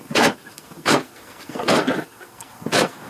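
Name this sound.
cordless drill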